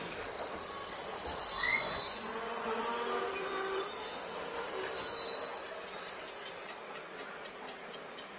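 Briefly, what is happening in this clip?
Gangasagar Express's wheels and brakes squealing as the train slows into the station, heard from on board.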